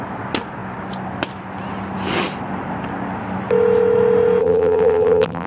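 Smartphone ringback tone heard through the phone's speaker while a call rings out: one steady ring about three and a half seconds in, lasting just under two seconds. A few light clicks and a short rustle of handling sound between rings.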